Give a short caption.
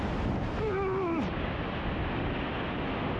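Big-water whitewater rapid rushing and crashing around a canoe as it runs through the waves, a steady, loud wash of breaking water.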